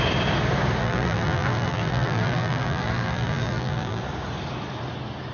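A motor vehicle's engine and road noise going past, fading steadily as it moves away.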